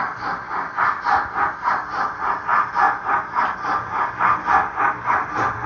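Model BR 85 steam tank locomotive running with its steam-chuff sound, an even, steady beat of about three puffs a second.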